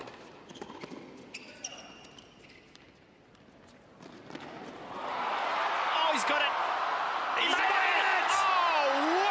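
Tennis ball struck by rackets and bouncing on a hard court in a rally, a series of sharp separate pops. About four and a half seconds in, a crowd breaks into loud cheering, shouting and applause that carries on to the end.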